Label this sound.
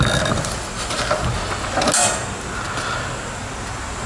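propane heater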